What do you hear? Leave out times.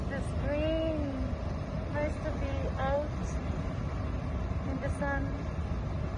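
Car driving at road speed: a steady low rumble of engine and tyres heard from inside the cabin.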